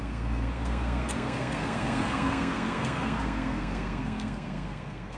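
Steady rumble of motor-vehicle traffic passing outside, easing off about a second before the end, with a few faint clicks.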